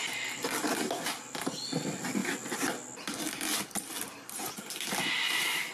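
Cardboard mower box being cut open and unpacked: a blade scraping along packing tape, then the flaps creaking and rustling as they are pulled apart, in a run of irregular clicks and scrapes. A steady high insect drone stops about two and a half seconds in. From about four and a half seconds in, cockatoos screech.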